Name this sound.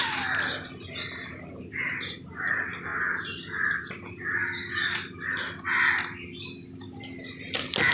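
twigs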